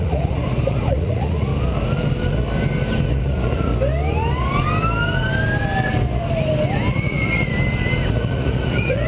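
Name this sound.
siren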